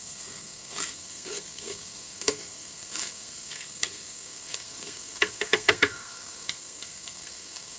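Kitchen utensils being handled and set down: a few light separate clicks and knocks, then a quick cluster of clicks about five and a half seconds in, over a steady hiss.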